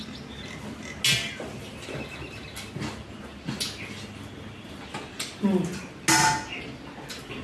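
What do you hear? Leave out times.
Stainless steel plates and serving bowl clinking and knocking on a table during a meal. There are a few sharp metallic clinks.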